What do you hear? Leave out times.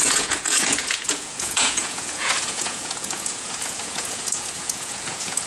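Steady rain pattering on a wet stone patio and steps.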